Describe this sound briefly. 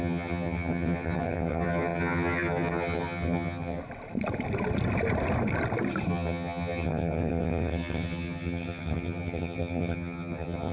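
Muffled underwater sound picked up through a sealed camera housing.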